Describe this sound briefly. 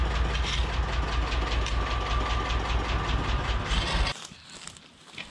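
Tractor's diesel engine running steadily with a low, even throb.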